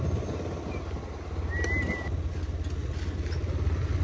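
Wind buffeting the microphone of a camera moving along at riding speed: a steady low rumble. A brief high chirp comes about two seconds in.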